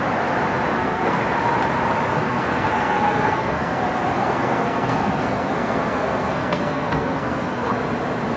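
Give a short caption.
Steady city traffic noise, with a Metra diesel commuter train approaching slowly along the tracks.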